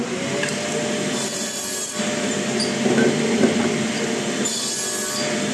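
Electric mitre saw running with a steady motor whine, its blade cutting square across the end of a wooden blank. There are two louder stretches of cutting: about one and a half seconds in, and again near the end.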